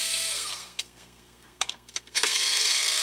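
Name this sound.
power screwdriver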